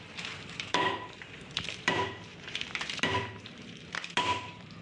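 Steady pounding on the concrete and hollow-block seal of a cemetery wall niche tomb as it is broken open, about one blow a second. Each strike is sharp and has a short ringing note.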